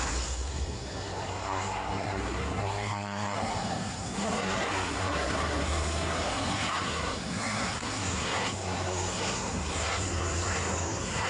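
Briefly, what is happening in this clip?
Align T-Rex radio-controlled helicopter in flight.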